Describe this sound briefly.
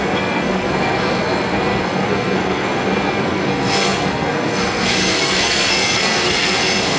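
A train running through the station, a steady rumble with a low hum under it, and the wheels squealing in several high-pitched bouts.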